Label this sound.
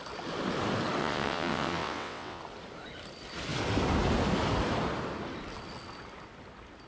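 waves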